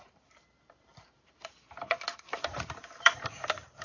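Acrylic cutting plates clicking and knocking as a die-cut sandwich is fed into a hand-cranked Mini Cut & Emboss die-cutting machine. Faint at first, then a run of irregular sharp clicks from about halfway, with a low rumble joining as the crank starts to turn.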